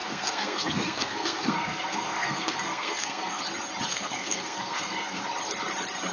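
Bamboo shoot being shaved into shreds against a fixed curved blade: a short, crisp scrape with each stroke, about two to three a second.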